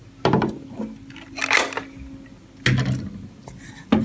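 Three sharp plastic clicks and knocks as a device base is handled and seated against the address programmer's adapter plate, the loudest and sharpest near the middle, over a faint steady hum.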